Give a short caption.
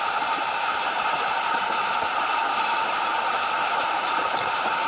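Steady running noise of a narrow-gauge railway carriage on the move, heard from inside: a constant rattle and hum with occasional faint clicks from the wheels and track.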